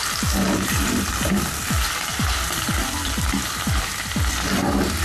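Shredded boiled chicken and chopped garlic sizzling in hot oil in a frying pan, stirred with a spatula in repeated strokes, about two to three a second.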